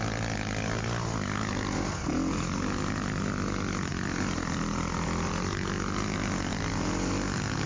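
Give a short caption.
Off-road motorcycle engine running continuously as the bike is ridden, its note rising and falling with the throttle.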